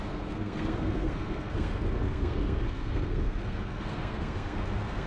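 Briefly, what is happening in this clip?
Steady rumble of wind on the microphone and rolling noise from a bicycle ride, with street traffic going by.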